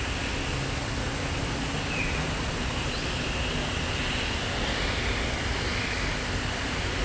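Wind buffeting the microphone in open air: a steady low rushing noise that cuts off suddenly near the end.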